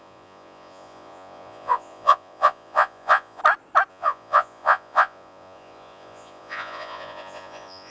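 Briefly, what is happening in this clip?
Wild turkey yelps, loud and close: a few single and clustered yelps.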